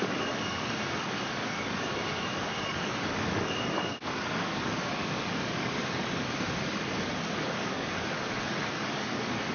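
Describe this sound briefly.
Loud, steady din of a sawmill's main production line: saws, conveyors and rollers running together, with short high-pitched whines now and then.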